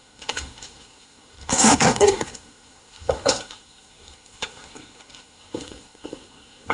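Handling noises from cylindrical lithium-ion cells and wires on a workbench: a cluster of knocks and rattles about one and a half seconds in, then a few single light clicks.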